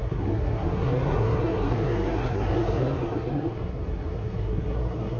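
Semi-truck diesel engine heard from inside the cab, pulling through an intersection under a steady low rumble. A whine rises in pitch over the first couple of seconds, holds, then drops about three seconds in, and begins rising again near the end.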